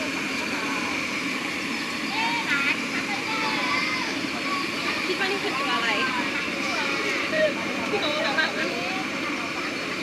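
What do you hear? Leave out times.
Cotton candy machine running with a steady motor whir as sugar is spun into floss and wound onto a stick.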